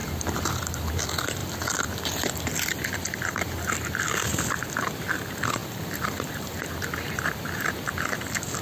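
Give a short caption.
Dog gnawing and chewing a raw beef brisket rib bone, its teeth cracking on the bone.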